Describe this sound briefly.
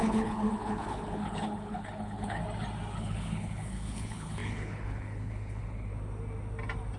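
Heavy box trucks driving past close by, engine and tyre noise.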